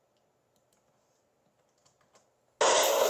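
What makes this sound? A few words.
wind and sea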